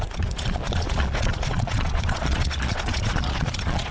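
Quick footsteps on gravel, a dense, irregular crunching, with wind rumbling on the camera's microphone.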